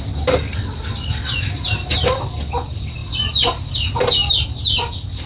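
Chickens calling: a string of short, high, falling clucks and peeps, with a few sharp clicks in between.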